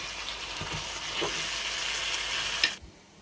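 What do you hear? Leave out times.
Beef curry sizzling and frying in a nonstick pan as it is browned with its spices on high heat (kosha), stirred with a wooden spatula that scrapes a few times.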